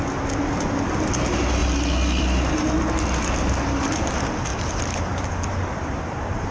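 Street traffic: a passing motor vehicle's low rumble swells to a peak about one and a half seconds in and then fades, over a steady background of road noise, with faint small ticks and clicks from parts being handled close by.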